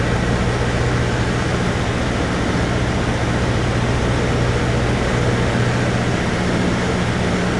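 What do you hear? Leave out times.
Cessna 152's four-cylinder Lycoming O-235 engine and propeller running steadily on final approach, heard from inside the cabin as a constant low drone under a wide hiss of airflow.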